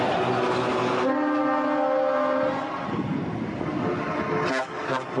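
Passing trucks with their diesel engines running. A truck air horn sounds one long blast about a second in, then three short toots near the end.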